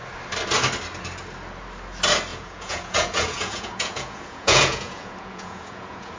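A series of short knocks and clatters from things being handled on a kitchen counter, coming in several clusters, with the loudest about four and a half seconds in.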